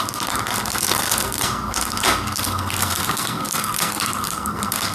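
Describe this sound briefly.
Crinkling of thin plastic packets and wrappers from an instant yakisoba kit being handled and opened.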